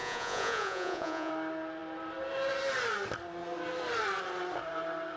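Racing motorcycles passing at high speed, three in quick succession. Each one's engine note drops sharply in pitch as it goes by.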